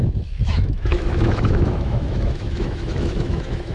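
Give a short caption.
Octane One Void dirt jump bike rolling fast along a dirt trail: tyres rumbling on hard-packed dirt with wind on the camera's microphone, and the rear hub's freewheel buzzing while coasting. The buzz and rumble drop away in several short lulls.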